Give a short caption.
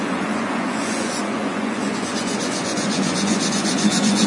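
Black felt-tip marker rubbing back and forth on paper as it fills in a solid dark area.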